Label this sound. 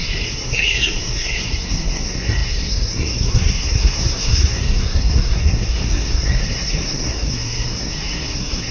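insects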